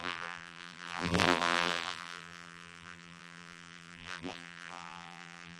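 River water running, with a burst of splashing about a second in from a hooked pike thrashing in the water.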